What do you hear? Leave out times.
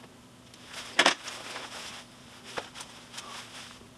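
Scattered light clicks and rustles of hands handling wire at a circuit breaker.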